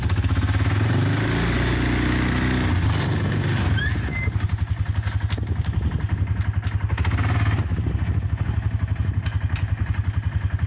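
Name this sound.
ATV engine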